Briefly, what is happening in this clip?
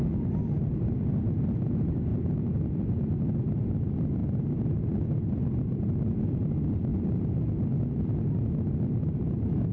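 Cabin noise of a Boeing 737-800 at takeoff thrust during takeoff and initial climb: a loud, steady, low roar of its CFM56-7B turbofan engines and rushing air, heard from inside the cabin at a window seat over the wing.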